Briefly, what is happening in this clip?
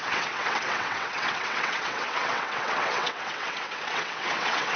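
Audience applauding in a theatre.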